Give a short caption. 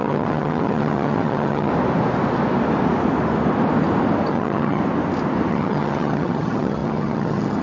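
Steady noise of riding, picked up by an action camera mounted on a moving bicycle crossing paving.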